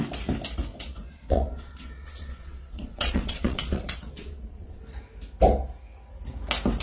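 Hand-held hijama cupping pump working on plastic suction cups: a run of sharp clicks and short hissing strokes as suction is drawn, bunched about two and a half to three and a half seconds in and again near the end, with a couple of duller knocks between.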